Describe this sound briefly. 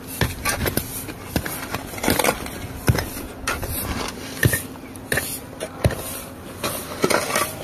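Irregular clicks, knocks and light clinks of objects being handled.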